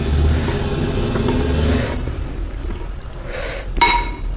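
Eating noises from soupy noodles, then a metal fork strikes the glass bowl with a single sharp clink about four seconds in, the loudest sound, ringing briefly. A low rumble underlies the first half and stops about two seconds in.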